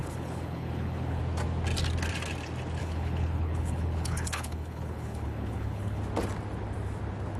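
Wooden boards being shifted and knocked on a treehouse platform: scattered clattering knocks, with one sharp knock about six seconds in, over a steady low rumble.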